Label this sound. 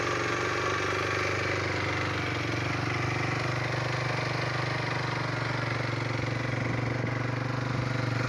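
motorcycle engine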